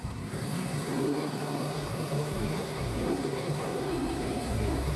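DeWalt cordless drill/driver running steadily under load, its bit working into a small pine block.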